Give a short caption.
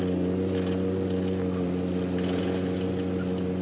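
John Deere 17D mini excavator's three-cylinder diesel engine running at a steady speed, slowly fading as the machine tracks away.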